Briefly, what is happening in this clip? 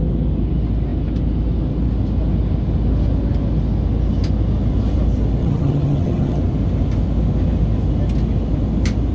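Steady low rumble of cabin noise inside an Airbus A320neo in flight, from its CFM LEAP-1A engines and the airflow over the fuselage, with a few faint short clicks.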